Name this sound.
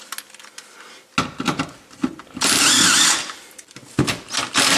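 power drill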